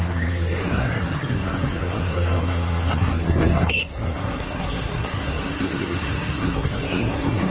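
Wind buffeting the microphone over the steady running and road noise of a vehicle moving through city traffic, with a brief dip about three and a half seconds in.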